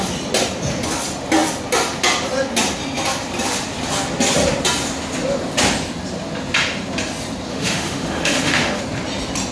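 Busy restaurant ambience: people talking in the background, with frequent sharp clatters and knocks at an uneven pace, a few louder than the rest.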